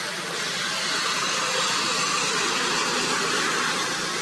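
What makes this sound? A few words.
vehicle engine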